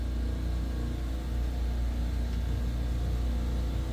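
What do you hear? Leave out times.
Steady hum and drone of running refrigeration machinery.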